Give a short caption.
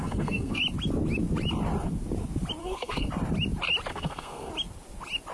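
Chukar partridges calling: many short, high notes in quick runs over a low, uneven rumbling noise.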